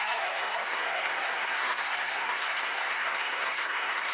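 Large audience applauding, a dense steady clapping that holds at one level.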